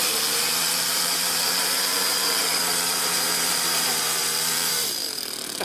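Toyan FS-S100 four-stroke single-cylinder overhead-cam model engine in an RC crawler running at steady held revs, then the revs and loudness drop away about four and a half seconds in.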